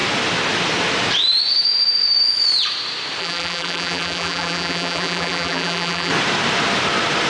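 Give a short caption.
Steady rushing noise of the air blowers that keep inflatable bouncy castles and slides inflated.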